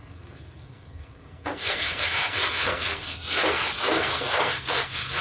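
Whiteboard being wiped with a handheld eraser: faint, quick back-and-forth rubbing strokes that start about one and a half seconds in.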